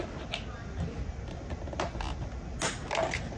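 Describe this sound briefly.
Hard plastic toy parts clicking and clattering as a toy car-carrier truck's clear plastic case is opened and its ramps are folded out: irregular sharp clicks with a few short rustling bursts.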